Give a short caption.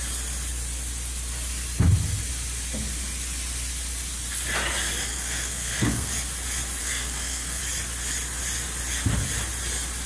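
Spray foam gun hissing steadily as open cell foam insulation is sprayed onto the underside of a roof deck, with a steady low hum beneath and a few dull knocks.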